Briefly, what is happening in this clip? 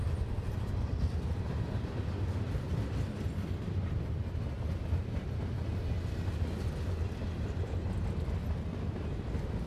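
A loaded freight train's cars, flatcars carrying steel coils, rolling past close by: a steady heavy rumble with the clickety-clack of wheels over the rail joints.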